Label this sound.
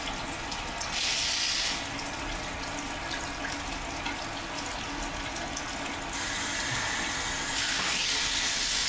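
faucet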